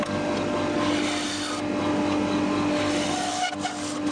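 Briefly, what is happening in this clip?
Wood lathe running with a steady hum while a bowl gouge cuts the inside of a spinning Leylandii bowl, a rough scraping of shavings coming off the wood.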